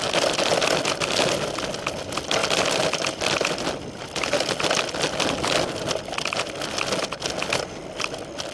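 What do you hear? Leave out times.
Specialized Stumpjumper mountain bike descending a dirt trail: the knobby front tyre crunching over dirt and sticks while the bike rattles and clatters over bumps.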